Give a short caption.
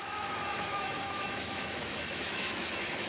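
Union Pacific manifest freight train passing.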